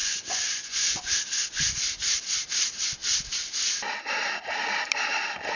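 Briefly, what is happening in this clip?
Stiff bristle push broom scrubbing the bark of an ash log in rapid, even back-and-forth strokes, a dry scratching rasp.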